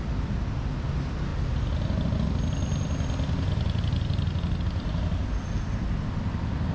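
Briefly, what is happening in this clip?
City road traffic: a steady rumble of cars and buses passing.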